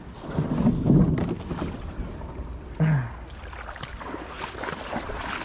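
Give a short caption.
Plastic Old Town pedal-drive kayak moving through shallow water and coming ashore: sloshing, splashing water around the hull with several hollow knocks on the plastic hull.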